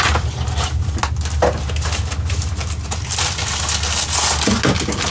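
Plastic packaging crinkling and a cloth drawstring pouch rustling as they are handled and opened, with scattered small clicks.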